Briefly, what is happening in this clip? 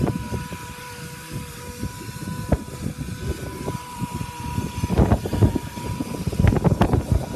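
Roofing spray rig running with a steady high whine while the wand lays down cold fluid-applied emulsion with chopped fiberglass.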